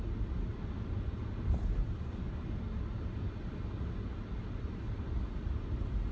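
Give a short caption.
Steady low rumble of a moving car.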